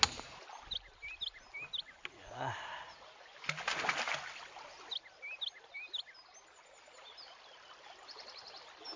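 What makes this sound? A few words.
bird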